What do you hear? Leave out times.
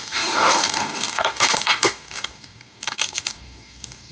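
A Barbie doll's vinyl zip pouch and clear plastic tray being handled and torn open.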